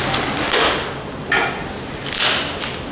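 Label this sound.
plastic wrap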